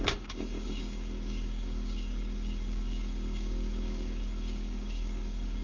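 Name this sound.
refrigerator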